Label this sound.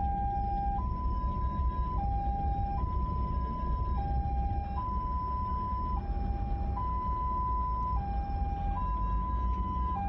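ambulance siren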